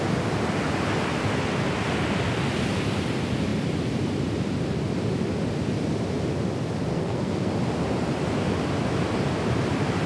Soundscapes > Nature
Ambiance Ocean Ribeira Grande Loop Stereo 01
Ocean - Close/Medium Recording - Loop Recorded at Ribeira Grande, São Miguel. Gear: Sony PCM D100.
ambience, azores, coastal, environmental, fieldrecording, foam, loop, natural, nature, ocean, portugal, relaxation, saomiguel, sea, seaside, shore, soundscape, stereo, surf, water, waves